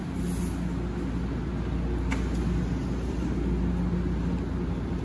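São Paulo Metro Frota I subway train standing at the platform, its onboard equipment running with a steady low hum. About two seconds in there is a brief sharp sound as the train's doors open.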